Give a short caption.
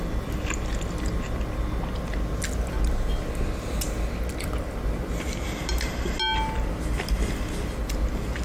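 Close-miked chewing and wet mouth sounds of eating lobster ravioli, with many small clicks and a fork touching a bowl.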